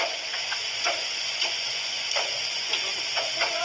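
Steady hiss of background noise, with a few faint, brief voice fragments and small clicks scattered through it.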